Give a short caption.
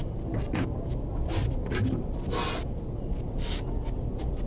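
Handling noises from a dismantled sewing machine motor.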